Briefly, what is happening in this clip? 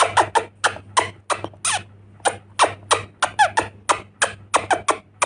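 Rainbow lorikeet chattering.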